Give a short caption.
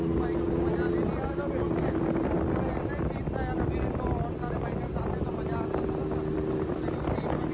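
Sport motorcycles riding at speed on a highway, their engines mixed with heavy wind rush on the microphone.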